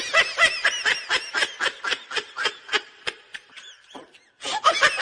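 Hearty human laughter in quick repeated bursts that dies away after about four seconds, then breaks out again loudly near the end.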